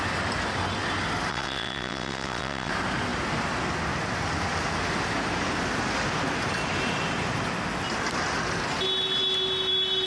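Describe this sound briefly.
Steady street traffic noise with indistinct voices, and occasional car horn toots.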